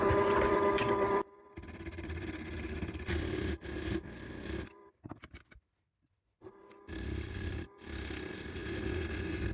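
Wood lathe running while a turning tool is held against a spinning wild olive blank, cutting to widen a hole in its centre; the motor's steady hum sits under the scraping of the cut. It comes in three stretches, the first the loudest, separated by sudden breaks.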